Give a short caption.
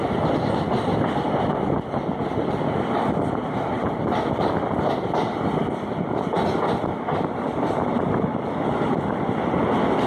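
Running noise of a train heard from on board: a steady rumble of wheels on the rails, broken by irregular clicks and clacks as the wheels pass over the track.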